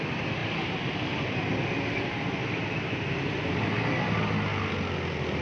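Steady street traffic noise, chiefly motorcycle engines running as the bikes ride through floodwater on the road.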